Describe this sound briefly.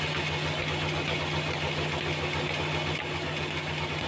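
Large band sawmill running steadily, its blade sawing lengthwise through a big trembesi (rain tree) log: a constant machine hum with a bright hiss of the cut.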